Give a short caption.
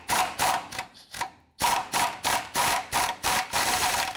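Hammer tapping a 15 mm socket onto a rusted exhaust-flange nut to seat it without rounding the nut off: runs of sharp ringing metal strikes.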